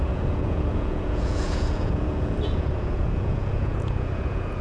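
Honda Beat scooter's small single-cylinder engine running while riding along a city street, under a steady low rumble of wind and road noise on the helmet-mounted microphone, with a short hiss about one and a half seconds in.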